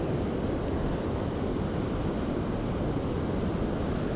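Steady rush of surf breaking and washing up the beach, with wind rumbling on the microphone.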